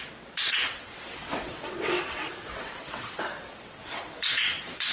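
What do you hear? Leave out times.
Sharp clicks in close pairs from a handheld dog-training clicker: three pairs in quick succession early on.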